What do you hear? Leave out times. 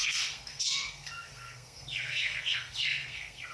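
Budgerigar chirping: a long run of short, high chirps in irregular clusters.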